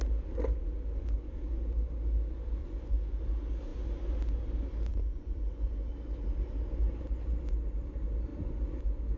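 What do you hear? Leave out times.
Wind rumbling over the bike-mounted action camera's microphone while the bicycle rolls along, with steady tyre noise and scattered short clicks and rattles from bumps in the trail.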